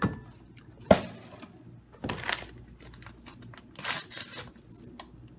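A sharp knock, then two rustling bursts of crinkling as a paper seasoning packet is handled and worked at to tear it open.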